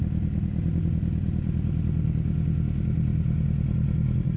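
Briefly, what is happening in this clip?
2008 Suzuki GSX-R600's inline-four engine idling steadily.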